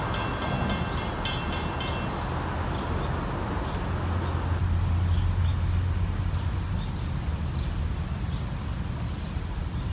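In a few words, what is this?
crossing bell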